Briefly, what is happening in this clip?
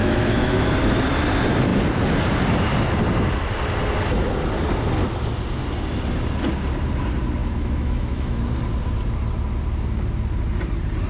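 Motorcycle engine and wind rush heard from the rider's own bike while riding, a steady low rumble and hiss.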